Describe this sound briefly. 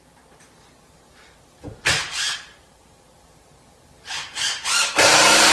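Cordless drill driving a screw into wood: a few short trigger bursts.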